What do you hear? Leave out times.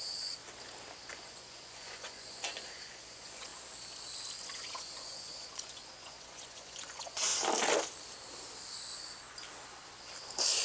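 Insects chirping in steady high tones throughout.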